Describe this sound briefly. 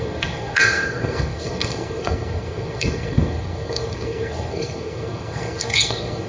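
Thin copper wire and a small metal helping-hand clip being handled on a wooden board: a few faint, sharp clicks.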